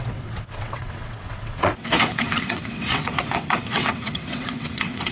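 Steady low hum over a covered simmering pot. About one and a half seconds in, a sharp knock, then a run of clacks and scrapes as a wooden spoon stirs crab pieces in coconut milk in a stainless-steel pot.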